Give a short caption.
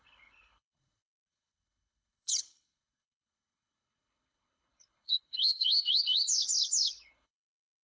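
Double-collared seedeater (coleiro) singing.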